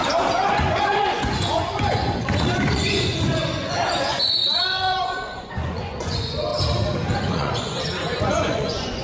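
Basketball game sounds in a large gym: the ball bouncing on the hardwood court and players shouting and calling out. Everything echoes in the hall, with one louder shout about halfway through.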